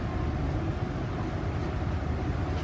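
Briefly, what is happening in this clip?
Steady low rumble of an inland motor cargo ship's diesel engine running under way, with a faint steady hum above it.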